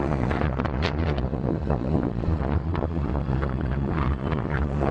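Wind buffeting the microphone of a moving vehicle, with the low rumble of its engine underneath.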